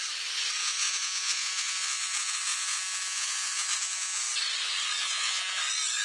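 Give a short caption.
Angle grinder with an abrasive disc grinding the flat of a leaf-spring steel cleaver blade: a steady high, hissing grind with the motor's whine.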